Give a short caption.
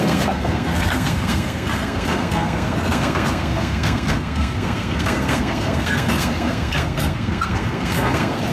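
Loaded timber wagons of a heavy freight train rolling past close by, a steady rumble with a fast irregular clatter of wheels over rail joints.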